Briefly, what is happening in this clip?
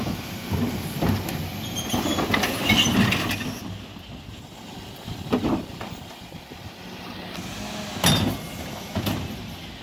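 Mercedes Econic refuse lorry emptying wheelie bins: its diesel engine runs steadily while the rear Terberg bin lift raises and tips blue recycling bins, with repeated knocks and clatter of the bins and their contents falling into the hopper.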